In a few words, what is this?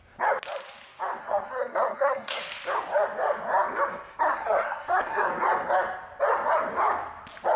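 dog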